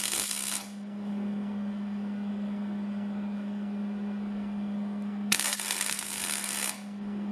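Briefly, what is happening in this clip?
MIG welder laying short beads on steel splice plates.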